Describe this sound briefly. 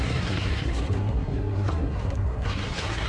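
Halten F1 electric scooter on 10-inch tyres riding over rough, uneven ground: a steady rolling rumble with many small knocks.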